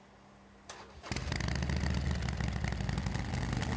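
Harley-Davidson Sportster XL 1200 Forty-Eight V-twin started: a short click, then about a second in the engine catches and runs steadily, very loud. It is breathing through an aftermarket exhaust that police suspect is not permitted on this bike, measured at 108 dB against the 98 dB allowed.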